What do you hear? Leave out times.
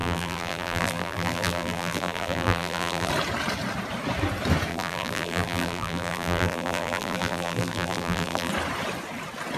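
Sea water washing and sloshing against a rocky shoreline: a steady, noisy wash with irregular low rumbles.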